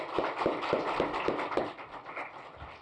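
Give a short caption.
Audience applauding.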